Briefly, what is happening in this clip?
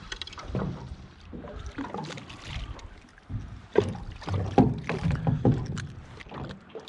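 Irregular knocks, clicks and rustling of a rod and spinning reel being handled in a small boat, over water lapping at the hull.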